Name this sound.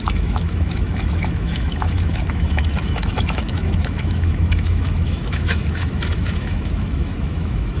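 puppy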